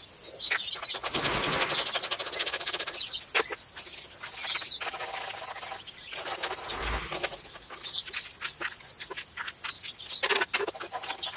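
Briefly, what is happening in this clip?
Hand ratchet clicking and a socket extension rattling against metal as the transmission sump bolts of a ZF 8HP70 gearbox are snugged up by hand, in short bursts of rapid clicks and squeaks with pauses between.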